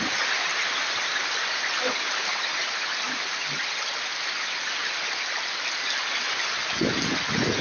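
Heavy rain falling in a steady, dense hiss, with low irregular rumbles near the end.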